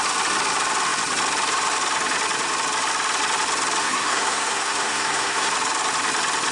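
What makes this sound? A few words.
lathe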